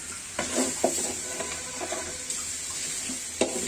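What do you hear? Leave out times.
A metal spatula scrapes and clinks irregularly against a metal pan as a chicken and potato curry is stirred and fried down over a gas flame, over a steady sizzle.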